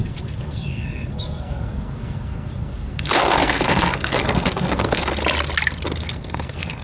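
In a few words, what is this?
plastic balls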